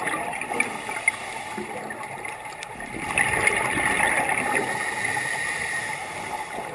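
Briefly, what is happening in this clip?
Underwater sound heard through a waterproof camera housing.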